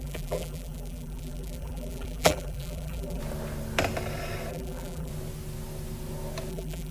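Steady low hum of a kitchen appliance, with a few light knocks and clicks of the camera being handled and moved. The loudest knock comes about two seconds in, and another about three and a half seconds in is followed by a brief faint rattle.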